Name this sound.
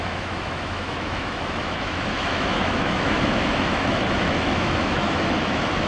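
wind and surf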